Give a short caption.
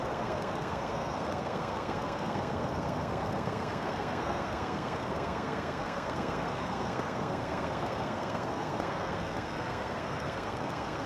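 Steady rush of wind and engine noise from a light aircraft in level cruise, unchanging throughout.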